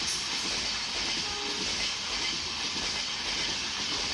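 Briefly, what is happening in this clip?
Express passenger train of LHB coaches running through a station at speed on the nearest track.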